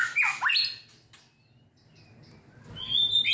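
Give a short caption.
White-rumped shama singing: bursts of rich, varied whistled phrases and rapid trills, broken by short pauses, with a few sharp clicks among the phrases.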